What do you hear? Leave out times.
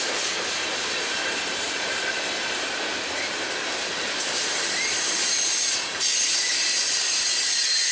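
Freight train of loaded tank cars and boxcars rolling past, steel wheels clattering over rail joints in a steady stream of clicks.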